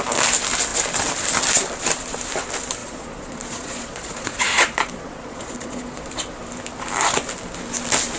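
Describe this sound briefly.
Plastic parcel wrapping being cut with scissors and pulled open by hand: irregular crinkling and rustling of black plastic and clear packing tape, with sharp snips and tearing sounds.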